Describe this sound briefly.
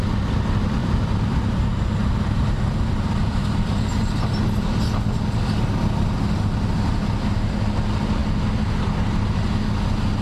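Steady low rumble of heavy diesel earthmoving plant, an excavator and an articulated dump truck, running without a break.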